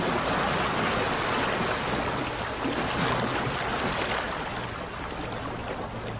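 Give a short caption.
Small waves lapping and splashing against shoreline rocks, with a steady rush of choppy water.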